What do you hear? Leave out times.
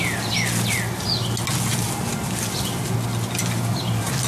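Small birds chirping again and again, each call a short falling note, with irregular scrapes and knocks of a garden hoe working into soil.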